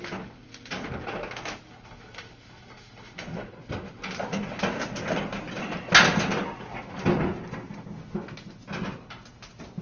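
Scattered rustling, scraping and clicking of grill parts and packing being handled and pulled free during assembly, with one sharp knock about six seconds in.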